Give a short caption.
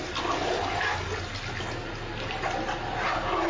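A metal ladle stirring a large pot of thin kadhi, the liquid sloshing and splashing unevenly, with now and then a sharp knock of the ladle against the pot. The curry is kept moving so the gram flour does not settle on the bottom.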